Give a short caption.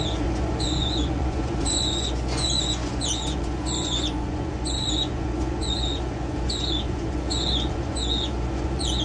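Pet budgerigar chirping.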